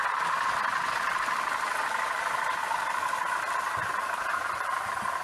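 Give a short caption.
Model Class 20 diesel locomotive hauling loaded PTA wagons along the track.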